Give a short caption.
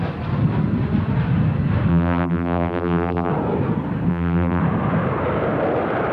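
Jet roar of a McDonnell Douglas F/A-18 Hornet's twin turbofans during a flying display pass.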